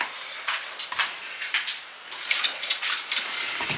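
Soft rustling and light clicks of hands rubbing in hand cream and handling a small plastic cream tub, with a dull thump near the end.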